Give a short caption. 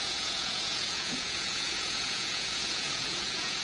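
Homemade band sawmill running steadily, a constant even machine noise with a strong high hiss.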